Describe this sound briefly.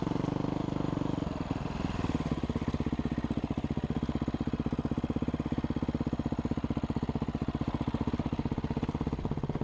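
Dirt bike engine running while riding a trail, its revs rising and falling with the throttle.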